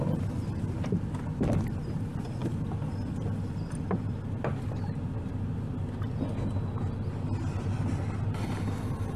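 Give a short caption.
Steady low hum of a kayak's Minn Kota electric trolling motor running.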